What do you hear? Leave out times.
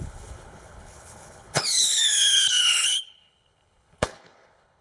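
An old firework going off.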